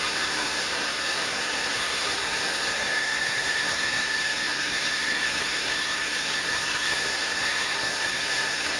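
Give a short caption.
A 1998 Honda VFR800's V4 engine running steadily while riding.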